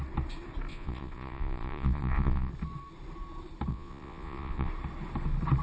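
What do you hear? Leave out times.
BMX bike rolling over a packed-dirt track, picked up by a handlebar-mounted camera: a fluctuating low rumble of wind and tyre noise, with rattles and sharp knocks from the bike and mount over the bumps.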